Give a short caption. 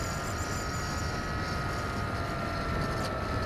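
Electric motor and propeller of an FPV model aircraft, heard from its onboard camera: a steady whine whose pitch wavers slowly up and down, over rushing airflow noise.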